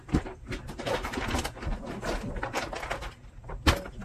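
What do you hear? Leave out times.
A clear plastic bedding bag being unzipped and emptied: crinkling plastic and swishing fabric as the bedding is pulled out, with a few sharp clicks.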